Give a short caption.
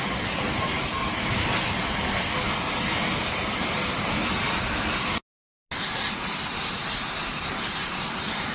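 Steady rush of engine noise on an aircraft flight line.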